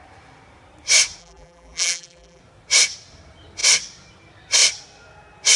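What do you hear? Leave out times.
Kapalabhati yoga breathing.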